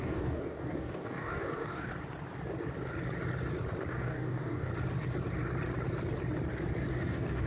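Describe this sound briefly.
Motorcycle engine running at road speed, its pitch drifting up and down, over a steady rush of wind and tyre noise from the wet road.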